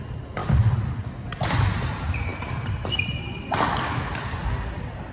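Badminton rally: rackets striking the shuttlecock three times, about one and two seconds apart. Between strikes there are short high shoe squeaks on the court floor and low thuds of players' footfalls.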